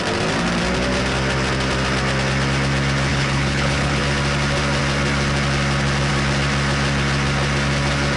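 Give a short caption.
Vintage snowmobile's two-stroke engine with triple carburetors, hood off, idling loudly just after starting. Its speed shifts slightly a few times as the throttle is touched.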